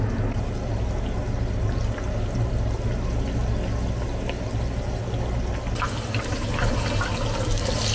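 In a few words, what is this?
tap water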